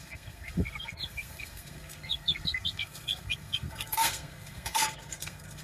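Young Americana, Rhode Island Red and New Hampshire Red chicks cheeping in quick, short high peeps. Two sharp knocks come about a second apart near the end.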